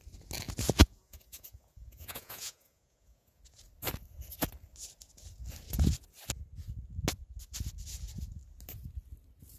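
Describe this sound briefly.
Dry lichen tinder, twigs and bark crunching, tearing and crackling as a small campfire is lit and fed.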